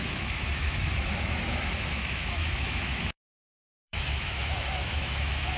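Steady low outdoor rumble with no clear single source, cutting out completely for under a second about halfway through. A few faint short whistles come near the end.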